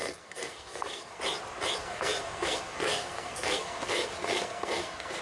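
Fresh coconut being grated by hand: an even rhythm of short scraping strokes, about two or three a second.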